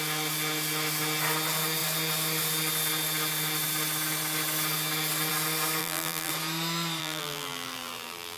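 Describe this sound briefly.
Bosch random orbital sander running at a steady pitch, its pad sanding a wooden file handle.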